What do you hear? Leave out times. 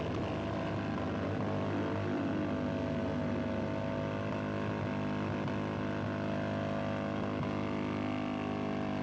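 Stunt motorcycle doing a burnout, its engine held at steady high revs while the rear tyre spins on the pavement.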